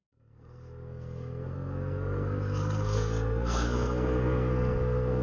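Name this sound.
scooter engine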